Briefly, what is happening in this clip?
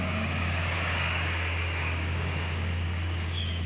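Motorcycles and cars passing through a road intersection.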